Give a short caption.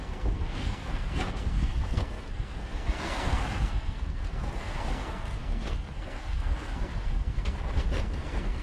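Wind buffeting the microphone over the sound of waves washing at sea. It is loud and gusty.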